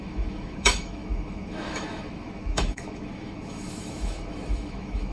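Eating sounds: a metal fork clicks twice against a ceramic plate, about a second in and again near three seconds, with quiet chewing in between.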